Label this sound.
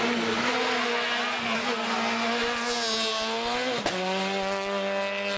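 race car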